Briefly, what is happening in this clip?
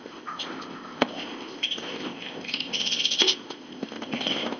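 Budgerigars chirping and chattering, with scattered sharp clicks and rustles of beaks pecking at fresh mint leaves.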